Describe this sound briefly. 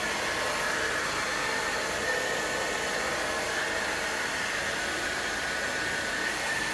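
Hand-held hair dryer blowing steadily, a rushing air noise with a high whine, aimed at a scooter's front axle nut to heat the threadlocker so the nut can be loosened.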